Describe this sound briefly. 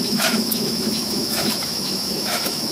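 Crickets trilling in a steady high-pitched chorus, with a few faint clicks as popcorn is picked out of a metal popper basket.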